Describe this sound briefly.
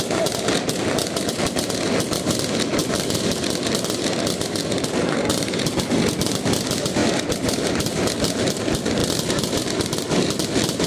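Fireworks display: a rapid, unbroken barrage of bangs and crackling from many aerial shells bursting at once.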